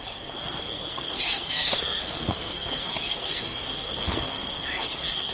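Insects trilling in a steady, high-pitched drone, with a few faint chirps about one and a half seconds in.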